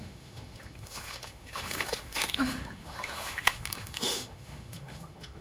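Water trickling and splashing irregularly, with a sharp click a little before three and a half seconds in.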